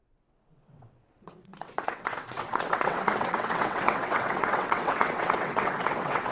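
Audience applauding: near silence at first, then clapping starts about one and a half seconds in and quickly swells into steady applause.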